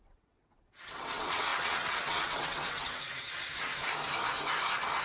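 Heat gun blowing: a steady hiss that starts abruptly about half a second in, used to soften clear acrylic for bending.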